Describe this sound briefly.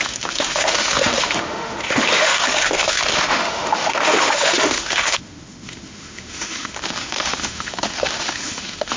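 Lumps of dry, reused cement crumbled by hand into a bucket of water: gritty crumbling and crackling, with crumbs and powder splashing and pattering into the water. It comes in uneven bursts.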